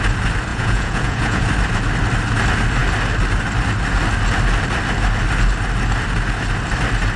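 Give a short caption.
Mercedes-Benz W126 car running steadily: a low engine hum under an even hiss, with no changes.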